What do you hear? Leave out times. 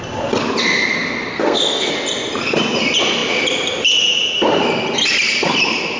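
Tennis ball bounced and struck on serves.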